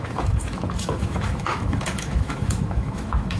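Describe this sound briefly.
A puppy scrambling through a pet-door flap: scattered taps and clicks as the flap knocks against its frame.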